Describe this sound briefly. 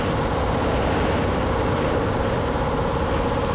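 Scania truck engine running steadily in a low gear down a steep descent, holding about 40 km/h, with a constant drone and road noise.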